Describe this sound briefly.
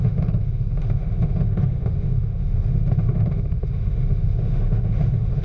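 Wind buffeting the camera microphone, with water rushing along the hulls of a Prindle 16 catamaran under sail.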